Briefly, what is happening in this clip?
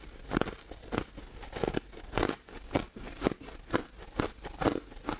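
Crushed and shaved ice being chewed close to the microphone.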